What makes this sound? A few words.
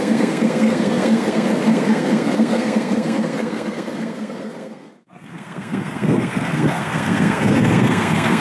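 diesel engine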